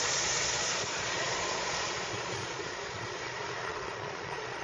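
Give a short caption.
Embraer ERJ-145 regional jet's twin Rolls-Royce AE 3007 turbofans passing low overhead on landing approach.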